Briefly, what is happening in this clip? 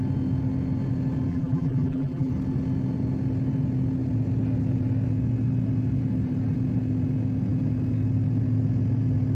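Airliner cabin noise during the climb after take-off: the jet engines and airflow make a loud, steady roar with a low drone underneath, heard from inside the cabin.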